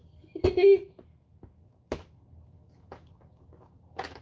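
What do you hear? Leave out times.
A small plastic tool tapping and scraping at a hard-packed toy crate to break it open.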